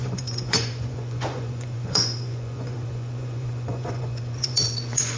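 A handful of light, sharp metallic clicks and clinks of small metal parts being handled, each ringing briefly: one about half a second in, a louder one about one and a half seconds in, and a quick cluster near the end. A faint steady low hum runs underneath.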